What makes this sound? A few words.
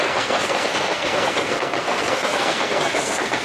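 passenger train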